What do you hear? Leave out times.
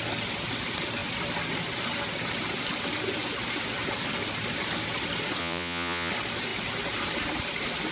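A steady, even hiss of background noise with no distinct events.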